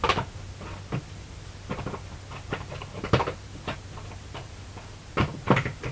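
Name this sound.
clicks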